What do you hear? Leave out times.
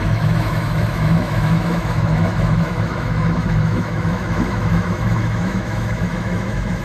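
Motor cruiser's inboard engines running at low speed as it motors past and away, a steady low drone that grows slightly fainter.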